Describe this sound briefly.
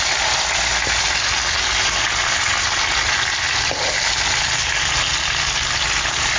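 Stuffed bitter gourds sizzling steadily in hot oil in a tava as they are turned, with a few light clicks of a metal spatula against the pan.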